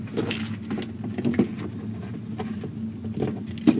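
Irregular light clicks and rattles as a rabbit noses and paws a woven wicker treat ball around a plastic cage floor, over a steady low hum.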